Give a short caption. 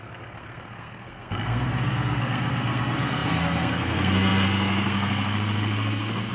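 Ford Super Duty pickup engine running as the truck creeps forward.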